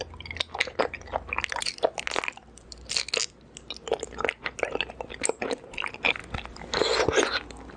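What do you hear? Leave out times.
Close-miked eating: crunchy bites and chewing of a pink ice cream bar, a dense run of sharp crackles and crunches.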